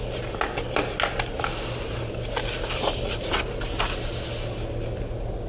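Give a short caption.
Pages of a hardcover picture book being turned by hand.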